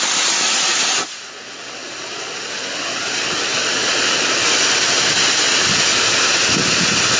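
A single E16 model rocket motor strapped to a hand plane fires with a loud hiss for a couple of seconds, driving the plane along the board. The hiss then drops and a quieter one builds steadily until it cuts off abruptly near the end.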